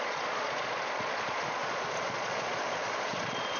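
Steady rush of moving river water flowing over rocks.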